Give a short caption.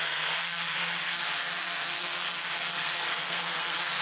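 Multirotor camera drone's electric motors and propellers running steadily in flight, a continuous buzzing whine of several close, slightly wavering tones over a hiss.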